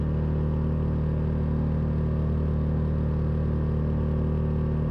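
Small outboard motor running at a steady cruising speed, driving a small boat along, with a constant, unchanging hum.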